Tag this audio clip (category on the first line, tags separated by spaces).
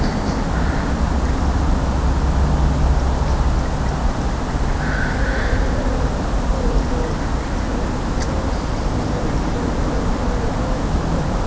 Soundscapes > Nature
data-to-sound Dendrophone phenological-recording weather-data modified-soundscape natural-soundscape sound-installation